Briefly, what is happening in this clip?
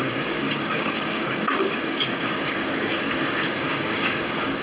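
Forks clinking against plates and food trays while eating: a few short sharp clinks.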